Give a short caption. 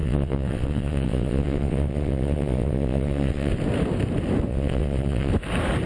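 Steady wind noise buffeting the camera microphone of a mountain bike rolling down a dirt and gravel road, mixed with tyre rumble over the surface.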